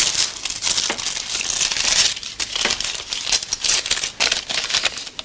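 Paper crinkling and rustling in many short crackles for about five seconds: a telegram being opened and unfolded.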